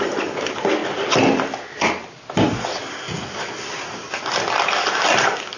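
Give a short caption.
Cardboard scope box being opened and handled, with plastic wrap and papers rustling and crinkling.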